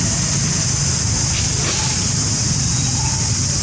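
Steady outdoor ambience: a continuous high-pitched hiss over a low steady hum. One sharp click comes about two seconds in, and a few faint short calls are heard.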